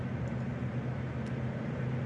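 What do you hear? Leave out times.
Hand hammer striking a small steel piece on the anvil in quick, light blows, drawing the forged turtle's flippers out to points, each blow ringing with a clear metallic tone.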